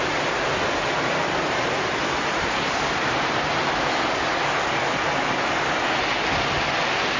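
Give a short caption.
Heavy rain pouring steadily onto corrugated tin roofs, a dense even rush of water.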